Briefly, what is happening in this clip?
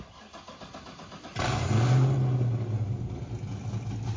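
V8 engine in a Honda S2000 being started.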